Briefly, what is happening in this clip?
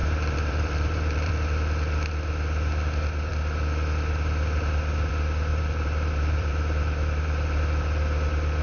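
Piston engine and propeller of a single-engine light aircraft running steadily in flight, heard from inside the cockpit as a loud, even drone.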